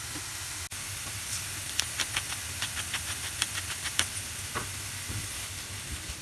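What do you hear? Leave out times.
Diced zucchini, kale and mushrooms sizzling in oil in a frying pan as a spatula stirs them.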